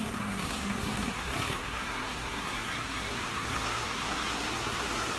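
Tractor diesel engine running; a higher steady note fades about a second in, and the engine settles into steady, lower running.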